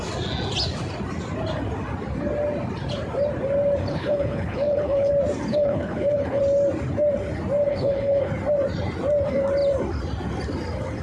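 A dove or pigeon cooing: a long, even series of short notes at one pitch, about two or three a second, starting about two and a half seconds in and stopping near the end. Small birds chirp faintly now and then.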